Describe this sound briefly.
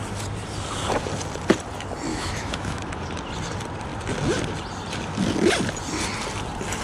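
Handling noise from gear on a rocky bank: rustling with scattered small clicks and scrapes, over a steady hiss of wind on the microphone.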